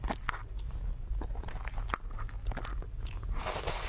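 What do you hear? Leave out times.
Close-up eating sounds of a whipped-cream cupcake: wet mouth clicks and chewing.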